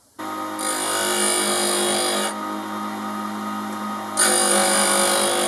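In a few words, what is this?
grinder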